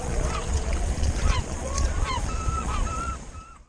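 A flock of waterbirds calling, many short overlapping calls, over a steady low rumble; it all fades out near the end.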